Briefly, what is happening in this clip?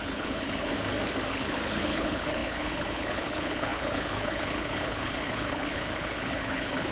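Heli forklift's engine idling steadily.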